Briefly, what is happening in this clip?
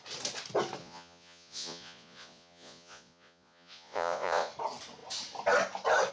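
Pit bull-type dogs barking.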